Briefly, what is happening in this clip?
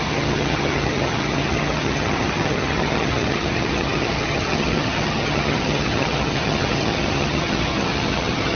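Iguazu Falls' cascades and the white-water rapids below them rushing: a steady, unbroken wash of water noise with no let-up.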